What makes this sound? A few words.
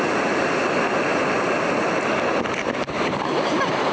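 waterfall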